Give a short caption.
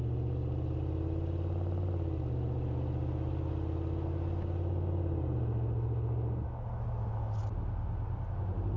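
Exhaust of a 2019 Ram 1500's 5.7 L Hemi V8 through a Flowmaster Super 10 muffler with the first resonator removed, heard at the tailpipe. It is a deep rumble rising and falling through the shifts under light acceleration.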